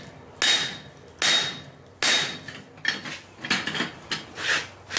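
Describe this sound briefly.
Hand-hammer blows on the top post of a guillotine-style forging tool that clamps a red-hot steel billet. After a few scattered knocks.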